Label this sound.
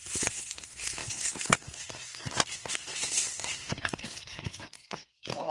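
footsteps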